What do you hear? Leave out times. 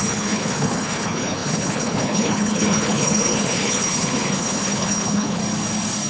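Military transport helicopter running on the ground with its rotors turning: a loud, steady wash of turbine and rotor noise with a constant high whine and a low hum.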